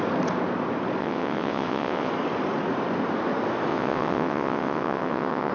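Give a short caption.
Steady road and traffic noise while driving along city streets.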